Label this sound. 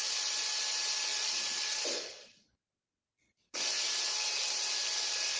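air blow gun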